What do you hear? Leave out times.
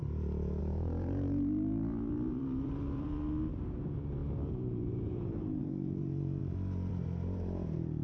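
Suzuki 450 supermoto's single-cylinder four-stroke engine heard from on board at full race pace, revving up hard through the gears and dropping back over and over as it accelerates out of corners and brakes into the next.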